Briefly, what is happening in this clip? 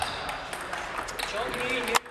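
Table tennis balls clicking off bats and tables, several rallies going at once, over a background murmur of voices.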